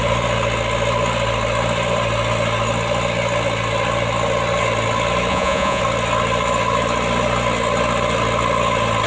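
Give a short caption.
JCB backhoe loader's diesel engine running, rising and falling in pitch and loudness as the machine works.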